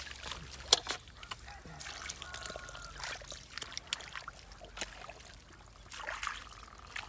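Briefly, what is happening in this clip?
Freshwater eels writhing in shallow muddy water in a plastic basin: wet trickling and slithering with scattered sharp clicks.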